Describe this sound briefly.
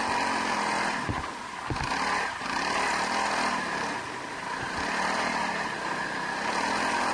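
Honda CRF300L Rally's single-cylinder four-stroke engine running under changing throttle while being ridden.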